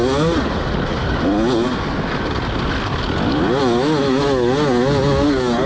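2024 KTM 300 XC-W two-stroke enduro bike engine with an Akrapovic slip-on exhaust, at race pace, its note warbling quickly up and down as the throttle is worked over the terrain. It eases off between about a half and three and a half seconds in, then picks up and warbles again, over a steady rushing noise.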